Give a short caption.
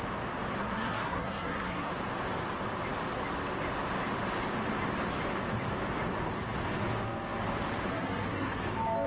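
Steady road and engine noise of a car driving along a city road, heard from the moving car.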